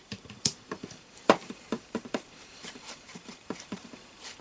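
Scattered light taps and clicks from a foam paint brush working against a foil-tape-covered paper mache form and from handling the form, with one sharper tap about one and a half seconds in.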